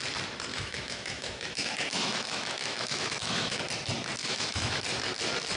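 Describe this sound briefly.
A group of tap dancers' tap shoes striking the stage floor in unison, a quick, dense run of sharp clicks and heel taps.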